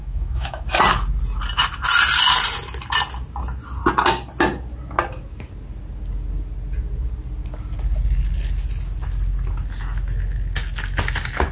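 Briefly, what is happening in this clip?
Handling noises from slime-craft materials.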